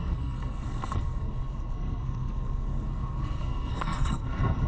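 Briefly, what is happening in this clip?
Electric fishing reel being worked by hand, its handle and gearing giving faint, evenly spaced clicks, over the steady low rumble of the fishing boat's engine.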